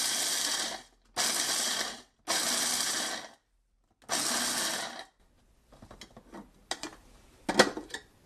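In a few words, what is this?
food chopper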